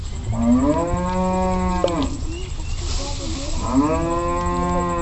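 A cow mooing twice: two long calls of roughly a second and a half each, about two seconds apart, each rising at the start and sliding down at the end.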